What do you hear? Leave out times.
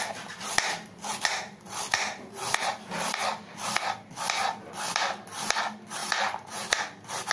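Kitchen knife slicing a peeled raw banana into rounds on a plastic cutting board.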